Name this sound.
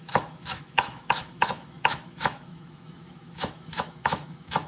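knife chopping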